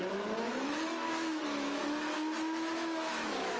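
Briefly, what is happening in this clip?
C4 Chevrolet Corvette's V8 revved hard during a burnout, with the rear tyre spinning and smoking.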